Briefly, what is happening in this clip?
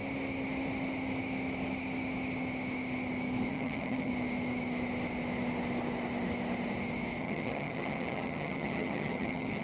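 Motorcycle engine running steadily at road speed, with wind noise. Its pitch creeps up slightly.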